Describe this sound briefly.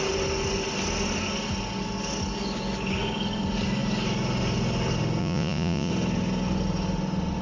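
Esteem M1TR turret milling machine's spindle running as its drill bit cuts into a metal workpiece, finishing the last few millimetres of the hole.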